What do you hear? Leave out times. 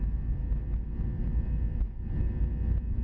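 Airbus A320's two jet engines at takeoff thrust, heard from inside the cabin beside the wing during the takeoff roll and lift-off. A steady heavy rumble with a steady engine whine over it, and scattered short knocks.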